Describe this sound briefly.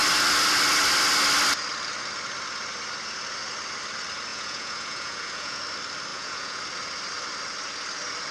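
P-51 Mustang's Packard Merlin V-12 engine and propeller running in flight, heard inside the cockpit as a loud, steady drone.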